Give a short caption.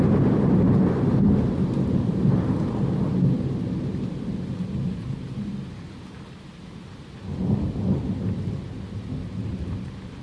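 Thunder rumbling and fading away during a heavy thunderstorm.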